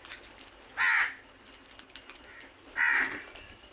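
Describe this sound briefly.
A flock of house crows cawing.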